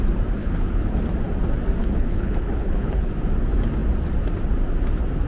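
Steady rushing noise with a deep rumble underneath, even and unbroken throughout.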